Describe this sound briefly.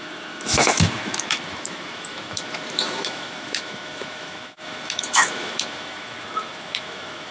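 Scattered light clicks and knocks from handling.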